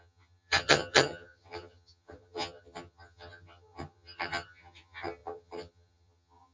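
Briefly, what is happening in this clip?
Cats playing.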